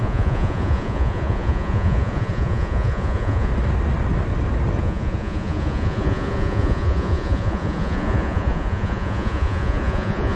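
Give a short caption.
PGO Tigra 150 scooter's single-cylinder engine running at riding speed, mixed with heavy wind rush on the rider's camera microphone.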